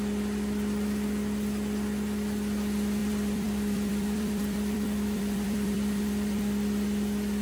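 International Harvester hammer mill mixer running steadily under power, with the engine driving it, making an even, unchanging hum.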